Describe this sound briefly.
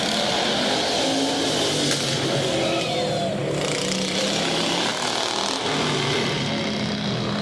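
Racing riding lawn mower engines running and revving as the mowers lap the track, their pitch rising and falling, inside an indoor arena.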